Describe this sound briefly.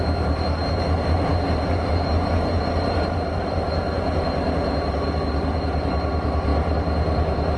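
Renfe class 333.3 diesel locomotive's engine running steadily, a deep, fast-pulsing rumble with a thin steady high whine above it.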